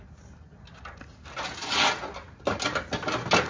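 Handling noise from the parts of a dismantled TV: a short scraping rush about one and a half seconds in, then several sharp clicks and knocks of plastic and metal pieces.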